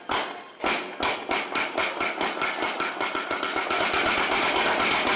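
Kabuki tsuke clappers: sharp wooden strikes on a board, starting about two a second and speeding up into a fast roll that stops abruptly near the end. This is the accelerating beat that marks actors freezing into a closing mie pose.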